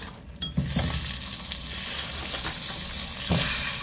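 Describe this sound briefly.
Hot oil sizzling and being stirred in an earthenware pot.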